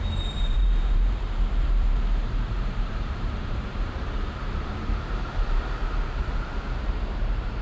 cologne, an sankt agatha, parkhaus
parkhausbetrieb, nachmittags - anfahrende fahrzeuge, quietschen der reifen auf glattem belag, eine entfernte hupe
soundmap nrw:
social ambiences/ listen to the people - in & outdoor nearfield recordings